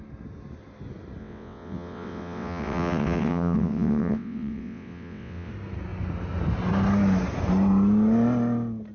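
Ford Bronco Raptor's 3.0-litre twin-turbo V6 accelerating at full throttle, its exhaust rising in pitch and swelling as it speeds up. It is loudest about two and a half to four seconds in, where it breaks off abruptly, and again about six and a half to eight and a half seconds in as it passes close, then fades as it pulls away.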